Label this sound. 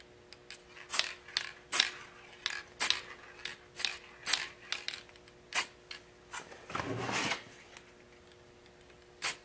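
spray can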